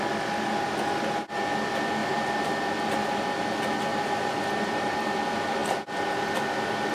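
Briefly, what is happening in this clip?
A kitchen knife cutting squid into thin strips on a plastic cutting board.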